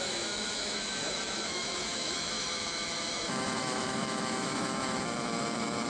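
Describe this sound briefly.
Car body plant noise from aluminium body assembly.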